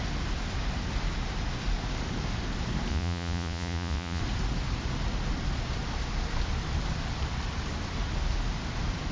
улица Правды, Витебск, Беларусь - field recording
the rain is almost over - zoom - H1
Витебская область, Беларусь, 17 August 2021